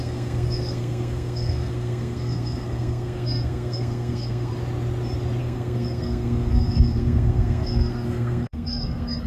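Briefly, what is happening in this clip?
Outdoor ambience.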